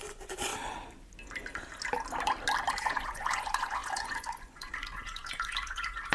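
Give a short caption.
Passion fruit pulp pouring and dripping wetly from a plastic bottle onto a frozen block, mixed with small clicks from handling.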